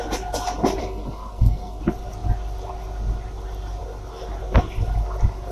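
A train in motion heard from on board: a steady low rumble with a faint steady hum, broken by scattered sharp knocks and rattles.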